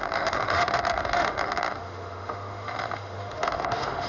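Car engine revving hard in first gear, heard from inside the cabin. There is a loud surge over the first two seconds, a dip, then a second surge near the end.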